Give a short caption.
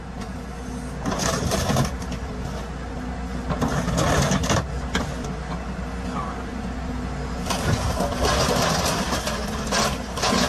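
Caterpillar excavator's diesel engine running steadily as its bucket crushes a pickup truck.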